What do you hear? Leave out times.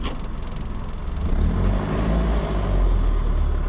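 Land Rover Defender 90's engine revving up and dropping back over and over as the vehicle has another go at a muddy bank, with a low rumble throughout and scattered knocks and clatters.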